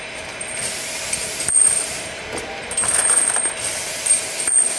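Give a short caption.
Automatic preprocessor machine cycling.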